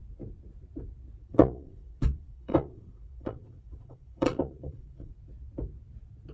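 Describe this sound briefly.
Scattered clicks and taps of hands handling the rear-view mirror and a plastic sunglass holder against the van's headliner.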